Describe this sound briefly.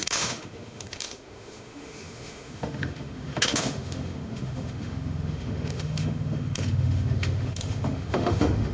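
Scattered clicks and knocks of a car side mirror's plastic housing, motor unit and wiring being handled and pulled apart.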